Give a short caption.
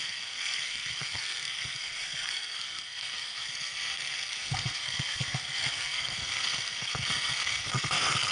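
Wind buffeting the camera microphone in blowing snow.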